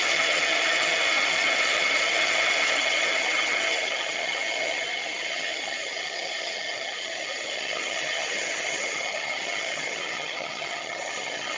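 Handheld embossing heat tool running steadily, its fan blowing hot air with a steady high whine, used to heat an acrylic stamping block and clear the moisture fog from it. It gets a little quieter about three and a half seconds in.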